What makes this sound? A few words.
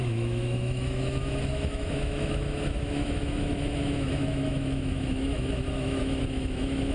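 motorcycle engine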